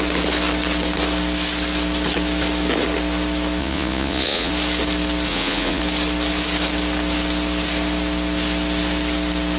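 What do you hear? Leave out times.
People eating rib meat.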